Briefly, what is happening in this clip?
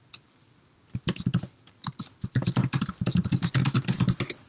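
Typing on a computer keyboard: a single click.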